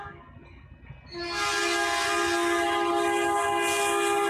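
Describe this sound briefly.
Caltrain locomotive horn at a road grade crossing, sounding a multi-note chord: a short blast, a brief pause.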